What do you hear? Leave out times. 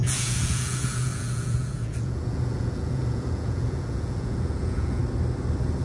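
A train's pneumatic air release.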